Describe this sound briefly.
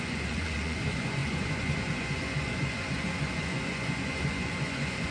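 3D printer running a print: the steady whir of the print head's cooling fans with a high steady tone, over a low hum from the motors that swells and drops irregularly as the head moves.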